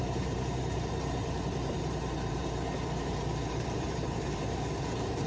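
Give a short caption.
Car engine running steadily with a loud, rough exhaust note, because the exhaust flex pipe has burst and the exhaust escapes before the muffler.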